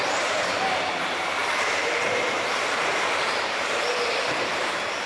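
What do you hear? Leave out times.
Several 1/8-scale electric RC off-road buggies, among them a Tekno EB48, running laps on a dirt track. Their motors and drivetrains whine, rising and falling again and again as the cars accelerate and brake.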